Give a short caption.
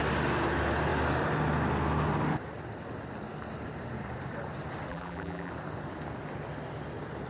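Traffic on rain-wet city streets: tyre hiss and running engines. The sound builds to a city bus passing close by.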